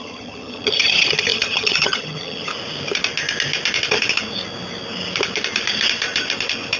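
Typewriter keys striking in three quick bursts of clicks, over a faint steady hiss.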